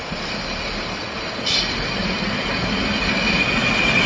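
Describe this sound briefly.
ALn 776 diesel railcar approaching, its engine and running gear growing steadily louder.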